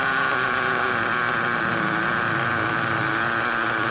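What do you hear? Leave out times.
Small two-stroke nitro glow engine of an RC car running steadily on its stand while its carburetor is adjusted with a screwdriver.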